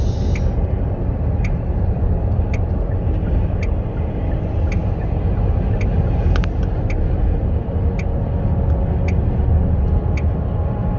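Car driving along a freeway: a steady low rumble of road and engine noise, with a faint tick repeating about once a second.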